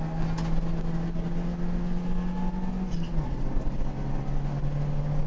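Mitsubishi Lancer Evo 7's turbocharged four-cylinder engine running hard under load, heard from inside the stripped race-car cabin. Its pitch drops suddenly once, about three seconds in, then climbs slowly again; a sharp click comes about half a second in.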